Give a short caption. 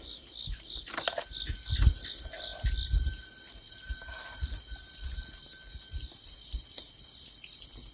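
Steady insect chorus at several pitches at once.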